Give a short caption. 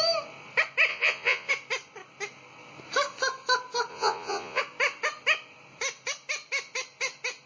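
Rose-ringed parakeets calling.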